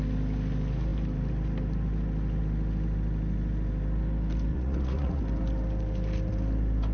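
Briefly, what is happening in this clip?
New Holland Kobelco E 50.2 mini excavator's diesel engine running steadily under work.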